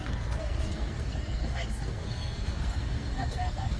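Wind rumbling on the microphone in an open parking lot, with faint voices talking and a few footsteps on concrete pavement.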